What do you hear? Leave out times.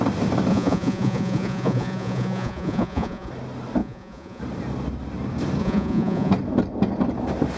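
Log-flume boat riding up and over the lift with a mechanical rumble, a low steady hum and irregular clicks and knocks.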